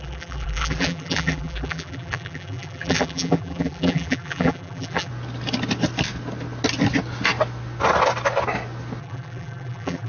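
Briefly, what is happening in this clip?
Irregular clicks, clinks and scrapes of hand tools and small metal parts being handled while a screwdriver undoes the retaining screws of illuminated push-button switch modules and the modules are worked out of an aluminium front panel.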